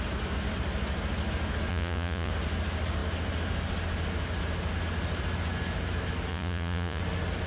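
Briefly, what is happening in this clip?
Steady low rumble of a vehicle driving at speed: engine and tyre-on-road noise heard from on board.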